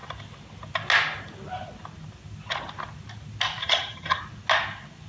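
Hard plastic clicks and clacks from a Nerf Zombiestrike Doominator toy blaster being handled and fitted together: one sharp snap about a second in, the loudest, then a handful of lighter clicks.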